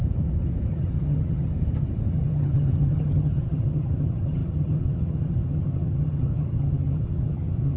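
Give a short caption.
Steady low rumble of an airliner's engines and airflow heard inside the cabin.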